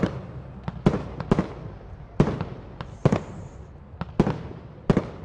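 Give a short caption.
Aerial fireworks display.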